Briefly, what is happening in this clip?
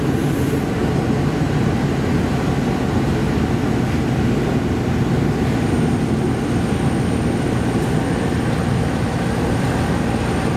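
Sendai Subway Tozai Line linear-motor train running through a tunnel, heard from inside the leading car: a steady running rumble.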